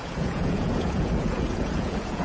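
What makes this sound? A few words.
thunderstorm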